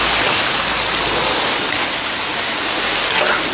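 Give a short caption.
Steady sizzling hiss of hot braised eel and garlic as it is served from the wok, with a couple of light clicks.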